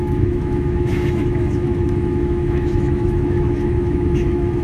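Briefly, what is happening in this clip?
Boeing 787-8 airliner after landing: a steady low rumble with a constant hum, and a few faint clicks.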